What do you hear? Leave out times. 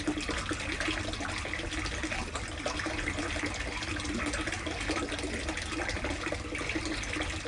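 Water running steadily into a plastic koi tub, with a constant patter of small splashes.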